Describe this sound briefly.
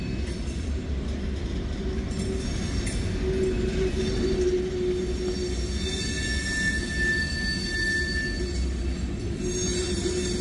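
Freight train tank cars and covered hoppers rolling past, steel wheels running on the rails with a steady rumble. Thin, high-pitched wheel squeal comes and goes over it.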